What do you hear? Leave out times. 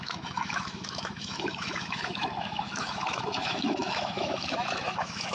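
Feet and legs wading fast through shallow water, with irregular splashing and sloshing.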